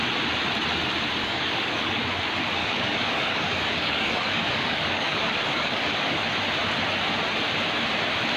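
Steady rain falling: an even hiss with no single drops or drips standing out.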